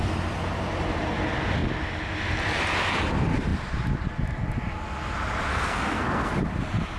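Road vehicles passing by, each a swelling and fading tyre-and-engine hiss, the loudest about three seconds in and another about six seconds in, over a steady low rumble.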